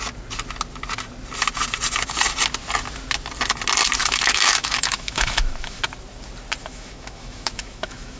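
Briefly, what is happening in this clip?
Things being handled at close range in a small space: irregular knocks and clicks, with rustling and scraping.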